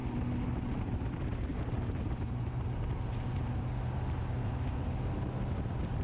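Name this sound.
outboard motor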